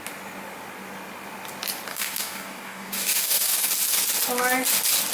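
Clear plastic bag crinkling as a bagged toy is handled, with a few light clicks first and a dense rustle through the second half.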